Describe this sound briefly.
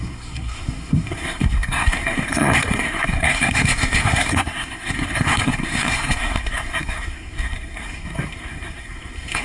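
Camera being handled and moved around: scattered knocks and clicks.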